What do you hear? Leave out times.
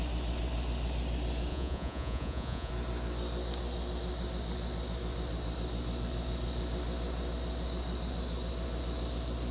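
Table saw motor and blade running with a steady low hum, the upper sound shifting slightly a few times.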